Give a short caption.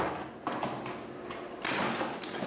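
Small cardboard boxes of LED bulbs set down and handled on a hard concrete floor.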